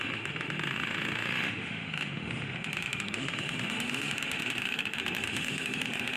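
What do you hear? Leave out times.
Several off-road dirt-bike engines revving hard, their pitch rising and falling over and over as the bikes struggle through deep mud.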